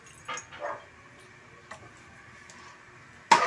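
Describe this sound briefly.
A dog barking a few short times in the background.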